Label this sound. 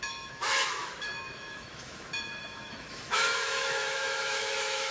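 steam whistle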